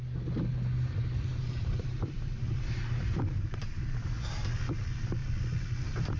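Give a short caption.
Wind buffeting the microphone of a camera mounted on a grounded hang glider's base tube: a steady low rumble with frequent small knocks and rattles.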